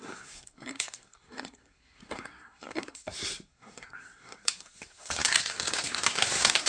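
Crunching bites and chewing on a crisp snack, a few separate crunches, then from about five seconds in a plastic snack bag crinkling continuously and more loudly as it is handled.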